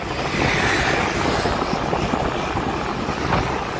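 Motorcycle riding noise: steady wind rush on the microphone over the bike's engine and tyre noise on the road, growing louder about half a second in.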